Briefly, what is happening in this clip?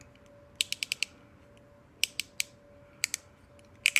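A freshly stretched tobacco pipe tenon being twisted into the pipe's shank, giving about five bursts of quick, sharp clicks as the stem sticks and slips. The fit is tight enough that it needs a little lubrication.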